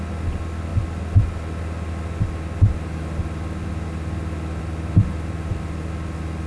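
A steady low electrical hum with several steady tones, and a handful of dull low thumps, the loudest about one, two and a half and four and a half seconds in.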